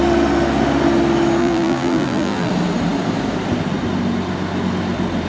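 Massey Ferguson 65 tractor engine running steadily, easing a little in level about halfway through.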